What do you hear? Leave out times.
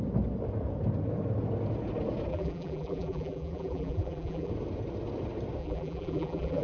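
Automatic car wash's rotating brushes and water spray working over the car, heard from inside the cabin.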